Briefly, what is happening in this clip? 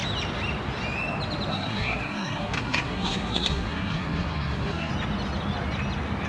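Birds chirping and calling in short rising whistles over a steady low hum.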